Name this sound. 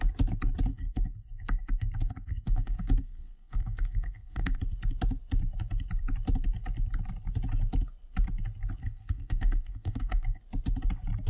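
computer keyboard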